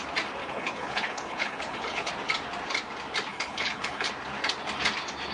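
Manual retractable sun awning being wound out with its crank handle: the winding gear clicks fast and fairly evenly, several clicks a second, as the canopy unrolls.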